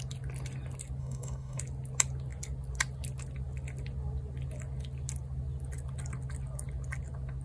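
A cat chewing and lapping wet pâté cat food from a plate, making irregular small clicks throughout. A steady low hum runs underneath.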